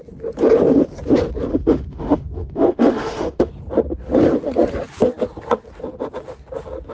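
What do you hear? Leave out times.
Shirt fabric rubbing and scraping over a phone's microphone, with knocks from the phone being handled, in irregular bursts.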